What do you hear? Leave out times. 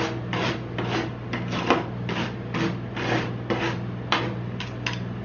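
Metal spatulas chopping and scraping crushed ice on a steel cold plate.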